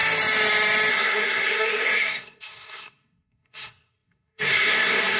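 Cordless hammer drill in hammer mode driving a small masonry bit into a concrete wall: the motor whine mixed with the rapid pounding of the hammer action on the bit. It runs for about two and a half seconds, gives a short burst, then runs again for about a second near the end.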